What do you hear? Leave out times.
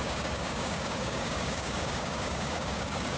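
Whitewater of a rocky mountain stream rushing down a small cascade, a steady, loud rush of water.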